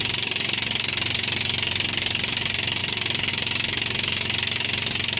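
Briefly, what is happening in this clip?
A motorboat's engine running steadily at speed while towing, mixed with the rush of water from the wake.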